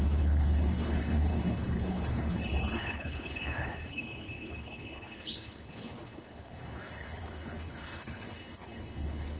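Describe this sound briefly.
House sparrows chirping.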